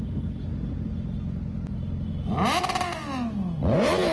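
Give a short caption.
Superbike engines running at walking pace, the riders blipping the throttle so the revs rise and fall again and again.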